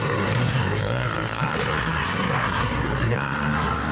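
Motocross dirt bike engines running on the track, the note revving up and down as riders work the throttle.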